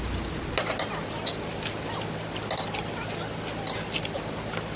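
Stainless steel chopsticks and spoon clinking against a ceramic plate: a handful of light clinks, two about a second in, a close pair near three seconds and one near four.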